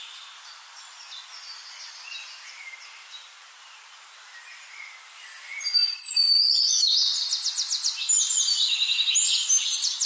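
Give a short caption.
Songbirds singing in bouts of rapid trills and chirps, with quieter gaps between the bouts; the sound is thin, with no low end.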